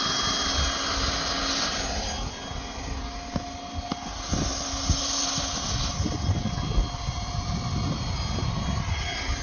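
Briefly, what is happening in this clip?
Hand-held hot-air welding gun blowing steadily with a thin high tone as it heat-welds a patch onto geomembrane pond liner.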